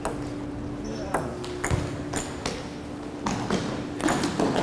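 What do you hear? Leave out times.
Table tennis rally.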